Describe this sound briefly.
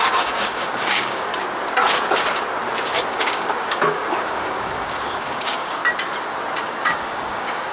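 A pizza peel scraping and rubbing on a cornmeal-dusted ceramic pizza stone inside a Kamado Joe ceramic grill as a pizza is slid onto it, with scattered sharp clicks and knocks of the peel and grill parts.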